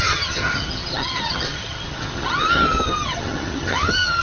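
Newborn kittens mewing: about four high-pitched cries, each rising and then falling in pitch.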